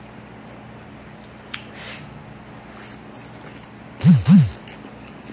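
Noodles slurped up off chopsticks: a soft slurp about one and a half seconds in, then two loud slurps in quick succession about four seconds in.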